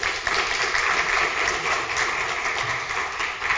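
Audience applauding in a hall: a dense patter of many hands clapping that starts suddenly and fades near the end.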